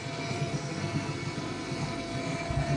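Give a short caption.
A hand mixing flour in a stainless-steel bowl while water is poured in from a steel tumbler, over a faint steady hum.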